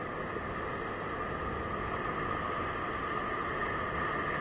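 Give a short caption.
Ocean surf washing over the rocks below a fishing ledge.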